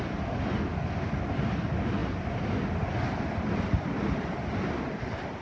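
Southern Class 377 Electrostar electric multiple unit running through the station at speed close by: a loud steady rush of wheel, air and wind noise with a single sharp knock about three and a half seconds in, dying away near the end.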